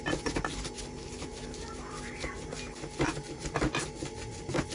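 Wooden potato masher pounding boiled potatoes in a metal bowl: several irregular soft thuds and knocks, a few near the start and louder ones in the second half.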